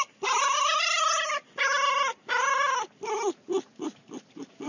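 A red fox, lying on its back while being rubbed, gives four long, high whining cries of about a second each. About three seconds in, these give way to quick short yips, about three a second.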